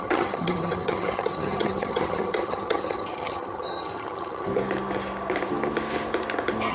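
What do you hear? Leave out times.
Flat spatula scraping and knocking against a stainless steel kadhai while stirring a thick cashew-sugar paste, in irregular clicks and scrapes. The paste is being cooked down until it thickens into one mass and leaves the sides of the pan.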